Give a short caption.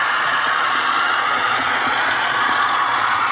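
Two model trains running on track: an H0 Märklin E41 electric locomotive with coaches on Märklin K-Track and an N-gauge KATO KiHa 58 railcar on Unitrack. The track is laid over sound-insulating sheets and cork underlay. Together they make a steady whir of motors and wheels rolling on rail, with a faint whine that slowly shifts in pitch.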